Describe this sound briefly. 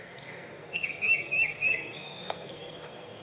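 Wild turkey gobblers gobbling again and again.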